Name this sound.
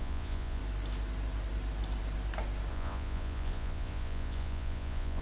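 computer mouse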